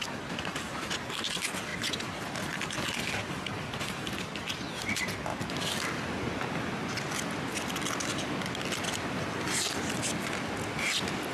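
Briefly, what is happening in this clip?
A large knife blade slicing through raw jackfruit bulbs, with fingers pulling the flesh apart.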